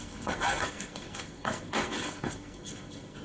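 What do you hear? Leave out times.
Knife slicing raw chicken breast on a cutting board: a handful of faint, separate taps of the blade and the meat against the board, with soft handling sounds between them.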